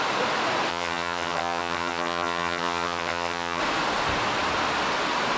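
Torrential downpour: heavy rain pouring down steadily as a dense, even hiss.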